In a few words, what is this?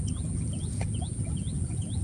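bird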